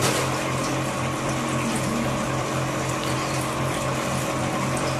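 Aquarium filter pump running steadily: a low motor hum under a constant wash of moving water.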